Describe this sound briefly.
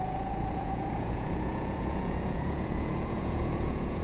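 Go-kart engine heard from on board, running hard, its pitch slowly rising and falling as the kart speeds up and slows through the corners.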